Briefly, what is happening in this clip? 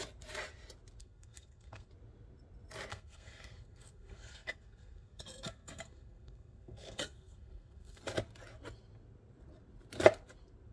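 A chef's knife slicing and dicing jalapeño and serrano peppers on a plastic cutting board, with irregular sharp taps of the blade on the board.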